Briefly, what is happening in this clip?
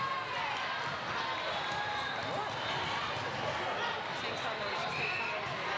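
Steady din of a large hall full of volleyball courts: many voices chattering and calling, with balls struck and bouncing on the hard floor. Short, high referee whistle blasts cut through several times.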